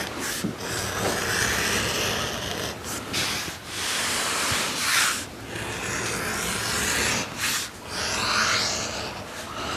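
Edge beveler shaving the edge of a leather belt: a scraping hiss in strokes of one to two seconds, about four passes.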